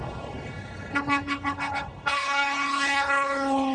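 Semi-truck's air horn: about six short toots in quick succession, then one long blast held for nearly two seconds, its pitch dropping slightly near the end as the truck passes close by.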